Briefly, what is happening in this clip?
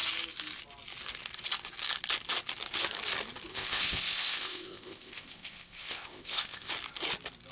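Foil wrappers of trading-card packs being torn open and crinkled by hand, with the cards inside handled and shuffled, in irregular bursts of crackling.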